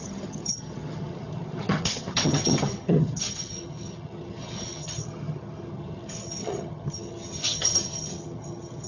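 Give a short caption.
A cat toy clinking and rattling in short bursts during a kitten's play.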